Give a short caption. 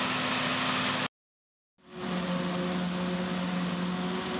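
John Deere 5830 self-propelled forage harvester chopping maize, with a tractor and trailer running alongside: a steady engine drone with a steady hum.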